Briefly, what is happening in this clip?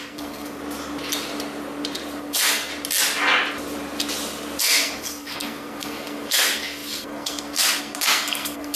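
Small magnetic balls clicking and clacking as rows of them are snapped together and slid into place on a tabletop.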